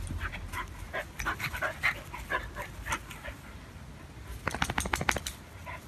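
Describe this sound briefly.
A Romanian shepherd dog and a small dog play-fighting on grass: faint panting and rustling and scuffing of paws in the grass.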